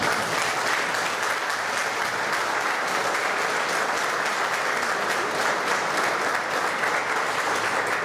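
Audience applauding: a steady, dense clapping of many hands that thins out near the end.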